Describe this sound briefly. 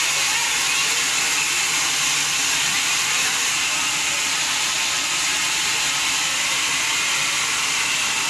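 Standing steam locomotive hissing steadily, with a low hum underneath.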